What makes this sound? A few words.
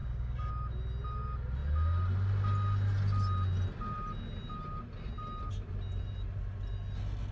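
heavy machinery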